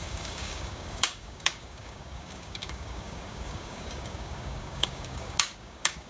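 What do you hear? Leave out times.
Torque wrench and socket on engine-mount bolts giving sharp metallic clicks as each bolt is checked at 65 ft-lb.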